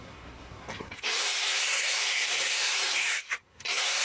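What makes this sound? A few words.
angle grinder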